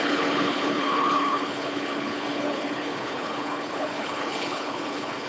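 Steady engine hum, slowly fading, with a short high tone about half a second in.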